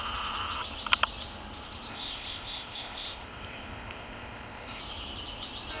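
Forest insects chirring, a steady high buzz that turns into a fast pulsing trill about one and a half seconds in. Two sharp clicks about half a second in are the loudest sounds. A distant train horn starts to sound just at the end.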